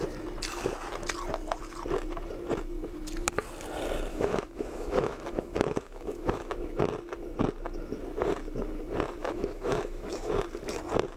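Crushed, coloured ice being crunched between the teeth, in dense irregular crackles, with a metal spoon scraping through the ice in a metal bowl.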